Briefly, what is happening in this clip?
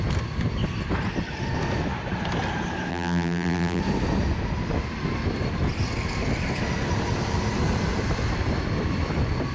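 Go-kart running flat out through a race lap, heard from on board.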